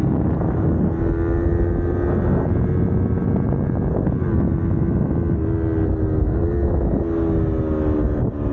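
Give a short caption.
Kawasaki Ninja 250R's parallel-twin engine running under way, its pitch rising and falling as the throttle opens and closes through the bends. Wind rumbles on the microphone.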